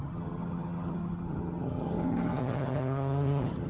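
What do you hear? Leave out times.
Straight-piped BMW M4 F82's twin-turbo inline-six with an AWE Track exhaust and Stage 2 tune, heard from inside the cabin.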